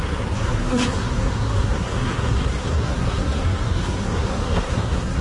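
Honeybees buzzing steadily as a mass over the open hive frames, with a single sharp knock about a second in.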